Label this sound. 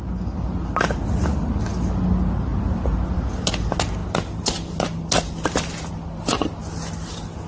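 wood splitting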